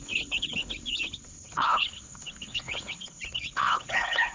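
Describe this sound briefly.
Domestic hen and her chicks.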